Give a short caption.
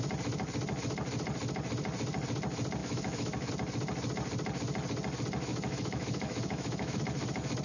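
Steam engine of the steam launch Victoria running steadily: a fast, even mechanical beat over a constant hiss.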